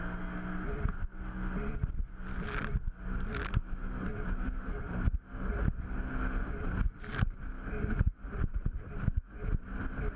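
Personal watercraft (jet ski) engine running, its pitch shifting with the throttle, with several short, loud rushes of noise over it.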